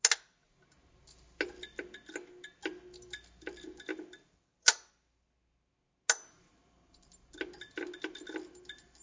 Light switch fluorescent flickering electric bulb BANFF 190107
Fluorescent light fixture flickering on and off.
flicker, fluorescent, light, switch